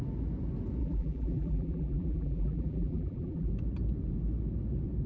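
Airliner passenger-cabin noise in flight: a steady low rumble of engines and rushing air. It cuts off suddenly near the end.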